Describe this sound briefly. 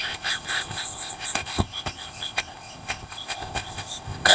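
Handheld metal-detector pinpointer warbling in fast repeating high chirps while probed into dirt, over a steady high beep.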